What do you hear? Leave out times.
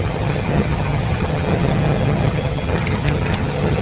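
Steady road and wind noise from a moving vehicle, with a low steady drone underneath and wind buffeting the microphone.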